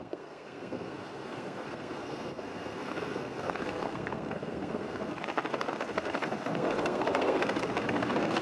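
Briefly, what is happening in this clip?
Wind rushing over a parachutist's camera microphone during canopy flight, as a steady loud buffeting that swells and eases.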